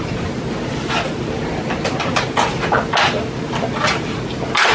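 A person spitting saliva into a small plastic DNA sample tube: a few short hissy spits, with the loudest one near the end.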